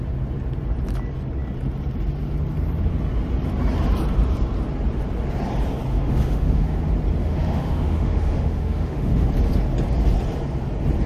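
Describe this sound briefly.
Car cabin road noise.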